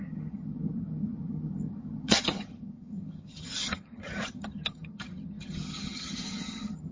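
Daisy Red Ryder lever-action BB gun fired once, a sharp snap about two seconds in. The lever is then worked to cock the spring for the next shot: a short rasp, a quick run of clicks, then a longer rasping stretch.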